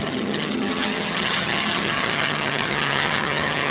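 B-25 Mitchell's twin Wright R-2600 radials and P-38 Lightning's twin Allison V-12s passing overhead in formation: a loud, steady propeller-engine drone whose pitch falls over the first second or so as the two warbirds go by and fly away.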